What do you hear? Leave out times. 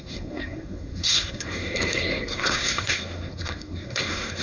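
Paper pages of a folded instruction manual being leafed through by hand.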